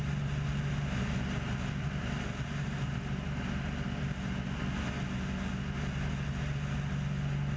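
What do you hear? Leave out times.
Wolf Pitts Pro aerobatic biplane's piston engine and propeller running in flight, heard from outside the aircraft: a loud, steady drone whose pitch shifts slightly now and then.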